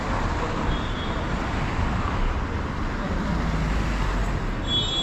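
City street ambience: road traffic going by as a steady rumble, with a brief high-pitched squeal near the end.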